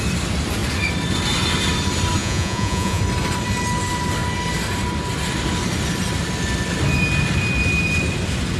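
Freight train of covered hopper cars rolling past: a steady, heavy rumble of steel wheels on the rails, with thin high squeals from the wheels that come and go.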